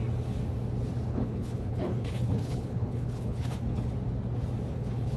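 Red sail fabric rustling as it is gathered and smoothed by hand in short, irregular swishes, over a steady low hum.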